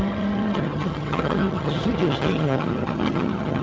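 Onboard sound of a Ford Fiesta RS WRC's turbocharged four-cylinder engine held at steady high revs, then, under a second in, the throttle comes off and the revs fall and jump again and again with quick downshifts and sharp cracks from the exhaust as the car brakes into a corner.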